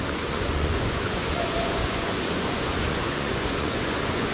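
Steady rushing of a river running high and fast, heaviest in the low range.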